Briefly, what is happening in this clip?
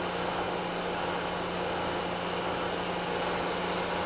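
Horizontal milling machine cutting metal with an arbor-mounted cutter: a steady machine noise with several held tones.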